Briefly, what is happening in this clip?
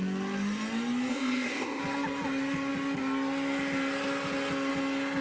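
A car engine at high revs during a burnout.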